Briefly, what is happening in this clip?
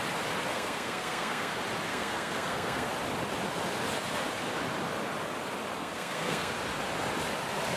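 Small waves breaking on a sandy beach and washing up as foam: a continuous rushing surf that swells and eases gently.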